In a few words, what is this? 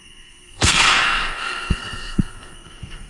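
rifle shot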